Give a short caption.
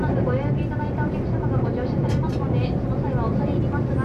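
Steady running noise of an E353 series limited express train, heard from inside the passenger car as it travels along the line: a constant low rumble of wheels and running gear on the rails.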